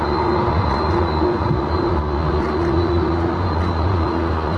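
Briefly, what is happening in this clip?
Airbus A330 taxiing past at idle power.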